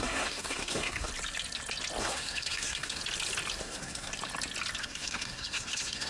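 Sliced potatoes frying in a pot of hot oil on an outdoor burner: the oil sizzles with dense, fast crackling as the steaming fry basket is lifted out.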